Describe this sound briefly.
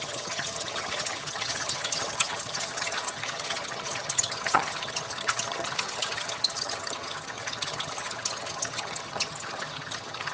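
Sabudana vada deep-frying in hot oil in a kadai on medium flame: steady sizzling thick with fine crackles and pops.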